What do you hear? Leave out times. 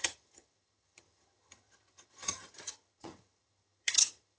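Irregular clicks, taps and clinks of a screwdriver and small screws on the plastic back cover of a Hanns-G HW173a LCD monitor as it is unscrewed, with screws dropped into a glass dish.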